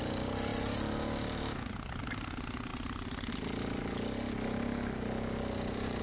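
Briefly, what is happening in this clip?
ATV engine running under throttle while it is ridden through snow, its note rising and falling with the throttle.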